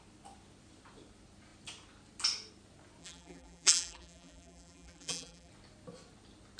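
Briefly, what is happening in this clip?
A fork clinking and scraping against a plate as food is picked up: about a dozen irregular clinks, a few of them much louder than the rest.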